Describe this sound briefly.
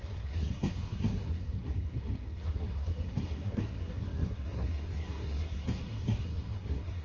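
Double-deck TGV inOui trainset rolling slowly past on the station track: a steady low rumble with wheels clicking regularly over rail joints.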